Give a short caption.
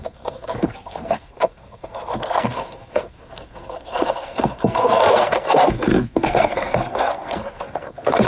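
Ribbon being tied into a bow around a cardstock box.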